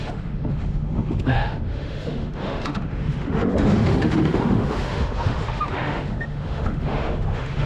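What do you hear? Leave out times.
Boat outboard motor idling with a steady low hum under water slapping and splashing at the hull.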